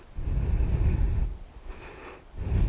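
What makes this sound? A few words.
breathing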